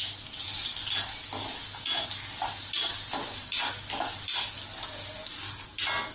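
Oil sizzling in a kadai as mustard seeds, urad dal, chana dal and dried red chillies fry for a tempering, under irregular sharp crackles and the scrape and clink of a perforated steel spatula stirring against the pan.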